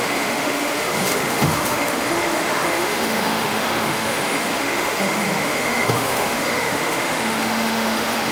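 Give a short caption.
Vacuum cleaner running steadily with a high whine, with a couple of brief clicks as it goes over the floor.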